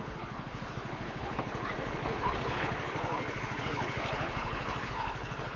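A motor vehicle's engine running at low speed close by, a steady low pulsing, with people talking around it.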